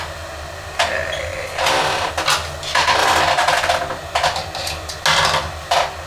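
Industrial overlock (serger) machine stitching a fabric strap in several short spurts, with fabric handling between them. A single sharp click comes near the end and is the loudest moment.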